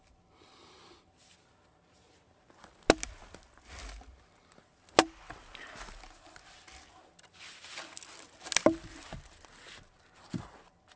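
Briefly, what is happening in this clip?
Small axe chopping a dead, barkless log.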